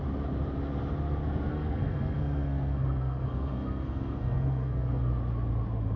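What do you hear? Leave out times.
Benelli 502C's parallel-twin engine running under way, its pitch dropping and climbing in steps as the rider rolls the throttle and shifts gears.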